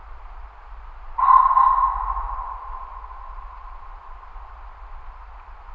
I made a similar recording in the same spot a year ago and wanted to compare the two bearing in mind the C19 lockdown. There are hardly any planes and the roads are a lot quieter. Sony M10